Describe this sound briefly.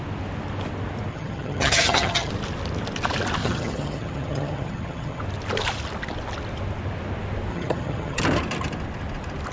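Several splashes at the water's surface from a hooked bass being pulled to hand.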